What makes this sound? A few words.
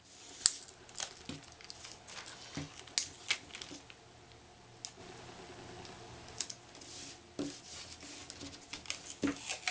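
adhesive tape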